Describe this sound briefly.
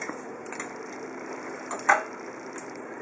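Metal serving tongs and dishes clinking: a few sharp clinks.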